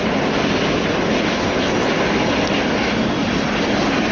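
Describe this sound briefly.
Four-engined Singapore Airlines Airbus A380 climbing away after takeoff.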